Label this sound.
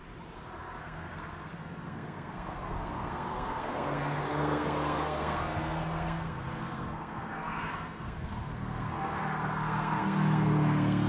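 car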